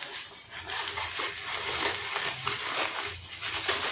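Paper wrapping rustling and crinkling as hands pull it off a plant's stem.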